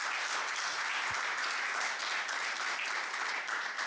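Audience applauding: many hands clapping at once in a dense, steady patter that begins to thin out right at the end.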